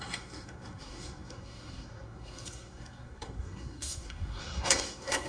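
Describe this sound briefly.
Ratchet wrench clicking in quick runs as the 12 mm bolt holding the brake-line bracket is wound in.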